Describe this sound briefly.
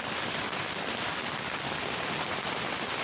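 Steady rainstorm rain falling.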